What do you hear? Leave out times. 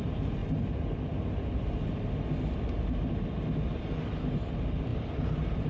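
Car driving at steady speed: a constant low rumble of road and engine noise.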